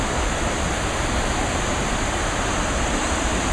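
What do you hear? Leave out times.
Rushing mountain river with white water over rocks.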